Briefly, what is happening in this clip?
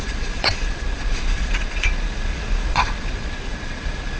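A few scattered sharp knocks and clicks.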